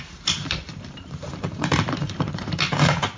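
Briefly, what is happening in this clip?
Deck board with two clam cleats being handled and fitted onto a folding kayak's deck: irregular small clicks, taps and rattles of hard hardware, some in quick runs.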